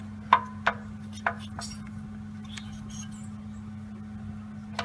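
Ratchet and chrome socket clinking as they come off the engine's freshly tightened oil drain plug: four light metallic clicks in the first two seconds, then a few faint ticks, over a steady low hum.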